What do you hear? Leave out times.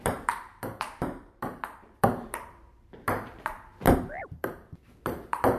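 Table-tennis rally.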